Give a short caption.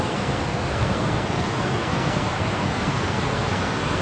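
Slow river water flowing in a steady, even rush.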